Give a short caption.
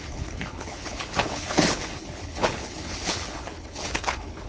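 Irregular knocks, scrapes and rustles.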